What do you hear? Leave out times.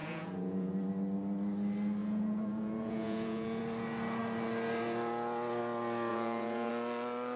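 Alfa Romeo 3.0-litre 24-valve V6 of a Lucchini CN4 EVO sports prototype at full throttle, its pitch climbing through the revs with quick upshifts and falling away as the car passes by. Several such passes follow one another, with sudden breaks between them.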